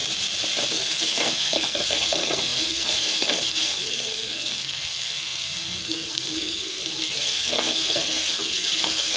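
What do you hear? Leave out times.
Shredded cabbage and sliced onion sizzling steadily in hot oil in a pan, stirred with a wooden spatula that scrapes and taps the pan now and then.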